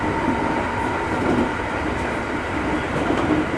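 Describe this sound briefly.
JR East Tokaido Line local electric commuter train running between stations, heard from inside the car: a steady rumble of wheels on the rails.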